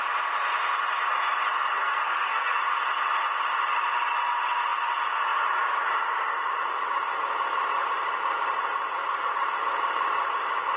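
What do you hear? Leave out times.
Sound decoder in a Roco H0 model DB class 628 diesel railcar playing the diesel engine sound through the model's small speaker, thin and without bass, with a rattle from the model running on the track.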